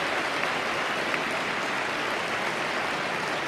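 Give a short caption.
Concert audience applauding steadily after an orchestral performance.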